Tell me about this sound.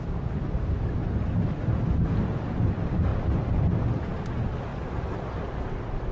Soundscapes > Nature
Soundscape recorded at the village of Santa Maria Salina on the island of Salina. Ominous clouds loom above and cover the island's volcanoes. The sounds of waves crashing on the marina breakwater can be heard. The blowing of the wind and several thunderclaps in the distance. Recorded date: 18/06/2025 at 15:47 with: Zoom H1n with windscreen. Processing: no processing